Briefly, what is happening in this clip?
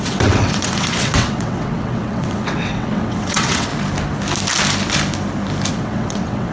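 Cloth rustling as a folded printed saree is set down on a glossy tabletop and opened out.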